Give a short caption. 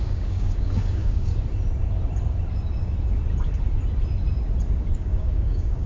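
Steady low outdoor rumble with a few faint, short, high chirps and ticks above it.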